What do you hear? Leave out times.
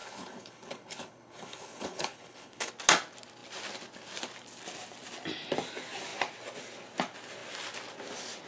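Plastic bags and packing material crinkling and rustling as a shipping box of plants is unpacked by hand.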